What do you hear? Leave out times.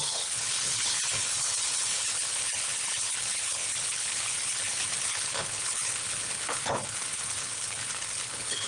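Rice noodles, bean sprouts and Chinese leeks sizzling in a hot wok while a slotted metal spatula tosses and scrapes them against the pan, with scattered clicks of metal on the wok.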